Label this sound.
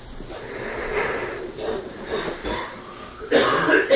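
cough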